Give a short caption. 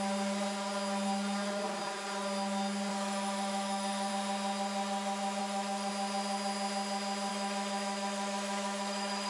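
Makita random orbital sander running steadily with a 240-grit disc on plywood, a constant motor hum with the rub of paper on wood.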